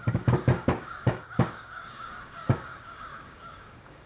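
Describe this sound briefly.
Scattered knocks and clatters of a rusty steel axe head and splintered wooden handle pieces being handled on a wooden workbench.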